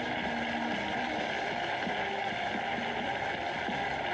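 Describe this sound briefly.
Studio audience applauding, a steady rush of clapping heard through a phone's small speaker.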